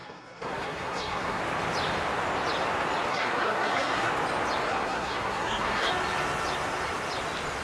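Outdoor ambience that starts abruptly about half a second in: a steady background hum with many short, quick bird chirps scattered over it.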